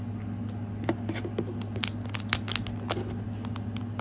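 Kinder Joy egg's plastic wrapper being torn open and handled: a scatter of short crinkles and snaps starting about a second in.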